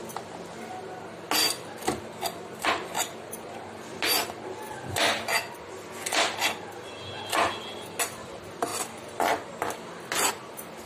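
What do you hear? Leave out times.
Chef's knife chopping green bell pepper on a plastic cutting board.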